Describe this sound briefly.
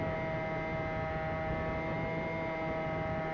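Electric motor and pusher propeller of a Bixler v1.1 model plane, heard close from the onboard camera.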